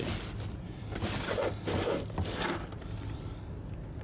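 Thin plastic shopping bag rustling and crinkling in four or five short bursts as a boxed die-cast car is pulled out of it.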